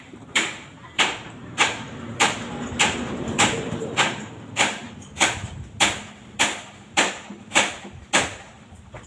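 A steady series of sharp knocks, about three every two seconds, which stop for a moment near the end.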